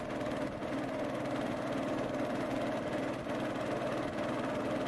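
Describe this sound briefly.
A boat engine running steadily at constant speed, an even drone with a few steady tones.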